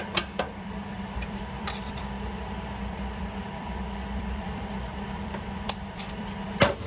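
Aviation snips cutting a small steel patch panel, heard as a few sharp clicks and two loud snaps near the end, over a steady low machine hum.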